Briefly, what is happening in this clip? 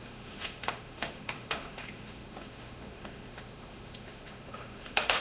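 Spatula stirring and scraping wet, rehydrated egg crumbles in a nonstick skillet: scattered soft scrapes and clicks against the pan over a steady low hum.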